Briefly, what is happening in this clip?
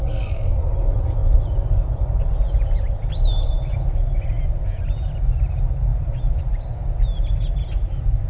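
Scattered calls and quick chirps from desert birds over a steady low rumble.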